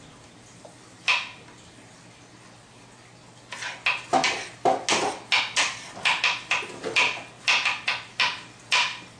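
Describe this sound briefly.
Kitchen knives chopping on plastic cutting boards while vegetables such as red bell pepper are diced.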